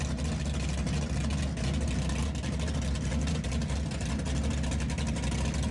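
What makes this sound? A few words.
car engine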